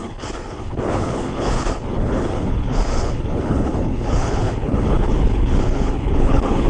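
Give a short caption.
A motorcycle on the move, its engine and road noise loud and steady.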